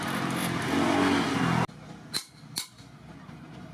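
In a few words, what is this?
electric drill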